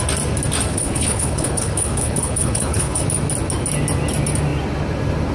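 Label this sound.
diesel engine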